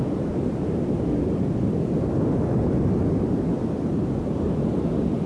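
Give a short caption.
Rough sea surf breaking along the shore, mixed with strong wind rumbling on the microphone.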